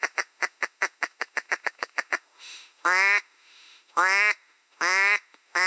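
Hunter's duck call blown in a fast run of short clucks, about six a second, for about three seconds, then four loud, drawn-out quacks, calling ducks in to the decoys.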